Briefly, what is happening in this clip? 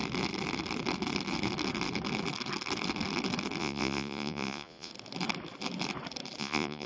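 Steady low rumble of wind and road noise on a handlebar-mounted action camera's microphone as a road bike climbs slowly.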